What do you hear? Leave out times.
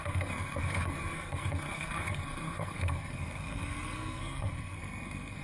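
Honda CRF four-stroke single-cylinder dirt bike engine running as the bike rides over rough rock, with frequent knocks and thumps.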